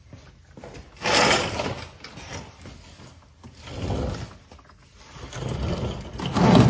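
Three bursts of rustling, scraping handling noise from someone moving about and handling things. The last burst, near the end, is the longest and loudest.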